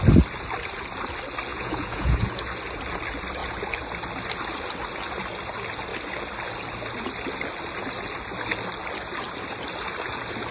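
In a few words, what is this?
electric train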